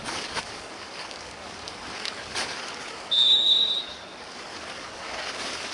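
Referee's whistle: one steady, high-pitched blast of about a second, a little past the middle, signalling that the penalty kick may be taken. Underneath runs a steady outdoor hiss with a few faint knocks.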